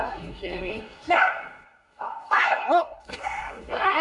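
A pet dog barking a few short times, mixed with people's voices.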